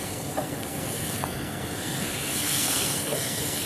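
Steady hissing whir of a musculoskeletal humanoid robot's tendon actuators as it moves its arms and torso, swelling about three seconds in, with a few faint small ticks.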